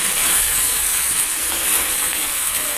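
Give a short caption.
Chopped vegetables and spice powders sizzling in oil in a clay kadai, with a spatula stirring and scraping them around the pot. This is the frying stage, in which the spices cook through before water is added.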